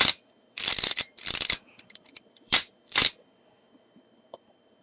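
Kiev-17 SLR camera's shutter and mirror mechanism cycled by hand: sharp mechanical clacks in pairs, with a longer rasping stretch about a second in.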